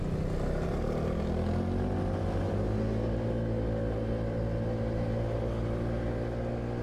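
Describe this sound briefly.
Motorcycle engine running steadily at cruising speed, heard from on the bike with road and wind noise.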